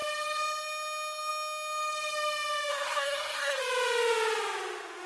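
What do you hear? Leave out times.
Police siren in a slow wail.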